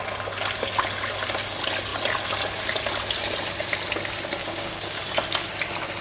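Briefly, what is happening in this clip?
Whole flour-coated sea bass deep-frying in hot oil.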